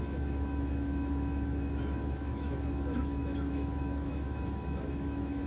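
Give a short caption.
Airbus A321 cabin noise in flight.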